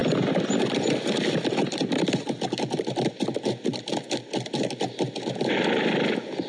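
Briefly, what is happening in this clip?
Horses' hoofbeats on grass, many quick thuds as riders move about.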